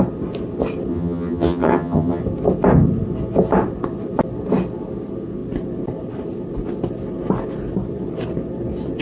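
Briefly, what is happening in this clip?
Hands kneading and rolling glutinous rice dough on a wooden board: soft pats and rubs.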